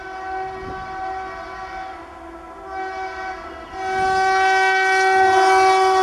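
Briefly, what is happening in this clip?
Electric locomotive horn sounding two long blasts as the train approaches.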